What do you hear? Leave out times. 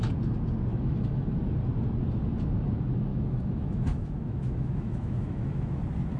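Steady low rumble of an Airbus A380's cabin noise in flight, with a few light clicks and rustles of paper cards being handled now and then.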